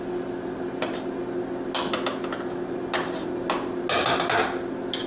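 Light clicks and taps of a metal spoon scooping powdered peanut butter from its jar and knocking against the jar and a mixing bowl, with a cluster of taps about four seconds in and a sharp ringing tink near the end.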